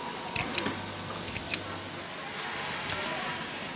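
Garment factory machinery: a steady hum with sharp metallic clicks in close pairs every second or so.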